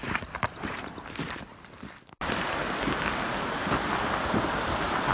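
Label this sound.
footsteps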